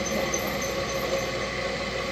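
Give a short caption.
Four fidget spinners whirring together on a wooden chair seat: a steady bearing hum made of several high, even tones over a hiss.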